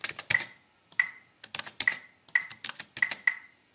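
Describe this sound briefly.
Typing on a computer keyboard: quick, irregular key clicks in short runs with brief pauses between them, as numbers are entered.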